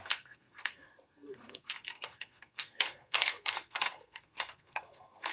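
Plastic burnishing tool rubbed in short, irregular strokes over glossy sticker paper, pressing it down onto a clock face a little at a time to keep out air bubbles, with light rustling of the peeled-back paper backing. The strokes are faint and scratchy.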